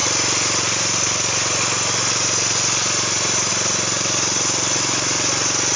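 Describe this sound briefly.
Small petrol engine of a homemade belt-driven push mower running steadily at high speed as its blade cuts tall grass.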